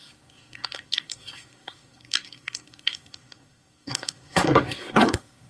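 A plastic hard case being handled and shut: scattered light plastic clicks and rattles, then a cluster of loud clacks and knocks near the end as the lid comes down.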